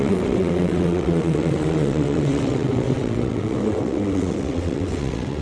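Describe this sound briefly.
Moscow Metro retro train of vintage type A cars arriving at a station.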